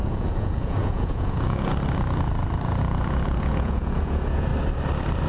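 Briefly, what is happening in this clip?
Honda XRE300's single-cylinder four-stroke engine running steadily under way on a dirt road, its low note easing and picking up a few times with the throttle, under a constant rush of wind and road noise.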